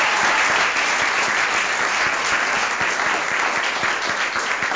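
Audience applause: dense clapping from many hands, easing off a little toward the end.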